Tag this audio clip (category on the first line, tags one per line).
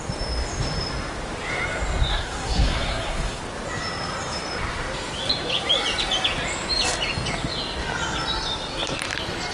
Soundscapes > Nature
Rossinyol
Baloo
Tudo